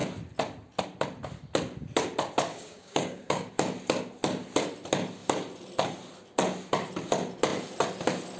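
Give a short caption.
A flat hand float tapping sheets of glass mosaic pool tile to bed them into the tile adhesive.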